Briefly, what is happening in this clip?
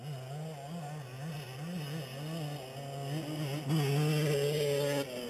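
250cc two-stroke motocross bike engine revving up and down as it is ridden around the track.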